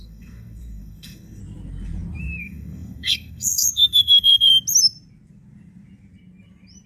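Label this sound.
flycatcher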